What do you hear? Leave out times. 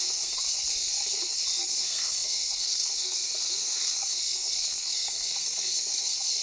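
Shallow rocky stream trickling steadily over stones.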